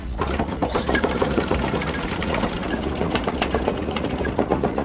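Catamaran's anchor chain clattering as it runs over the windlass gypsy and along the deck channel, a rapid stream of metal link rattles that starts about half a second in, over a low steady rumble.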